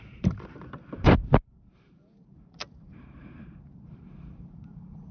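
A few knocks, the loudest a heavy thump just under one and a half seconds in, then a faint steady hiss with a single sharp click.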